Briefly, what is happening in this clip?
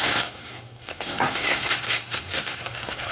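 A heavy multi-wall paper sack of concrete mix being torn open and handled, its paper crinkling and rustling in irregular bursts.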